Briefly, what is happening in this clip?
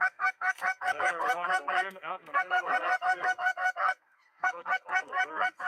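Geese calling in flight.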